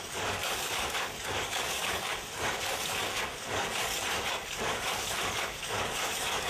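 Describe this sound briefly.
Power looms running.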